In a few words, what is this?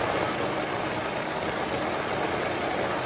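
blender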